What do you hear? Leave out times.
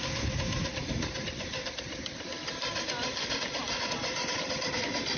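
Miniature steam locomotive running past close by, its exhaust chuffing in a quick, even beat and steam blowing off, over a low rumble of the wheels on the track.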